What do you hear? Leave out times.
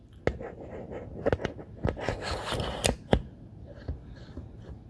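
Handling noise from a camera being set back onto its stand.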